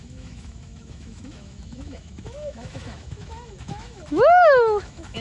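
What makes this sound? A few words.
horse hooves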